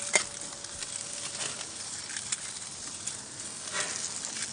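Sardines on bamboo skewers sizzling faintly over a charcoal grill, with scattered sharp ticks and crackles.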